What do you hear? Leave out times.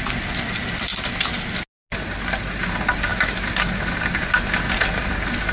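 Raindrops tapping irregularly on a window pane over a steady hiss of rain.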